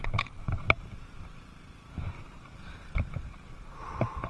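Irregular knocks and bumps of a person climbing over a small sailboat's stern and rail, with a few sharper clanks, over a steady low rumble.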